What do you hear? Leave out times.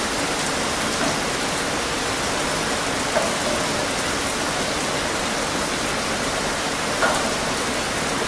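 Steady rain falling, an even hiss with scattered drop taps.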